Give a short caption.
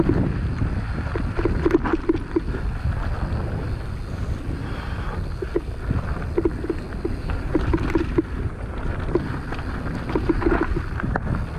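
Mountain bike ridden along a dirt forest singletrack: wind buffeting the camera microphone over tyre noise on dirt and dry leaves, with frequent rattles and knocks from the bike over rough ground.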